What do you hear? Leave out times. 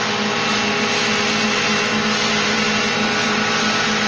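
Van de Graaff generator running: a steady motor drone with a whine layered over it and a hiss.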